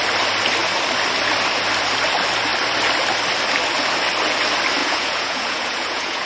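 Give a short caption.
Steady rush of flowing water.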